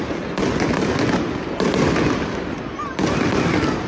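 Fireworks bursting: six sharp bangs, mostly in close pairs, each trailing off in a rolling echo.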